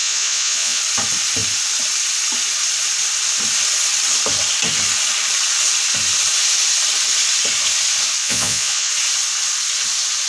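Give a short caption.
Diced pork belly and garlic sizzling steadily in oil in a non-stick wok. A wooden spatula stirs them, knocking and scraping against the pan now and then.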